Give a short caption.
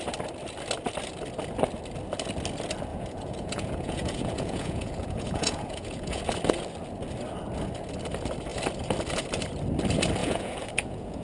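Mountain bike descending a rough dirt and rock trail: tyres rumbling and crunching over the ground.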